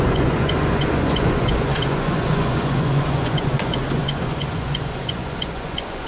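A car's turn-signal indicator ticking steadily about three times a second inside the cabin, over the low hum of the engine and road noise, which fades as the car slows. Two sharper single clicks come about 2 and 4 seconds in.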